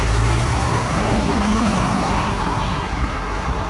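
Motor vehicle engine and road traffic noise, a steady low rumble that eases slightly toward the end.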